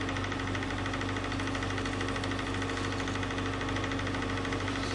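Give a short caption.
Film projector running steadily, a constant mechanical hum that never changes in pitch or level, with a few faint clicks now and then.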